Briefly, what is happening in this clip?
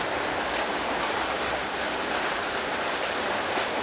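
Steady outdoor background noise, with a few faint, irregular footfalls from a group of people walking along a path.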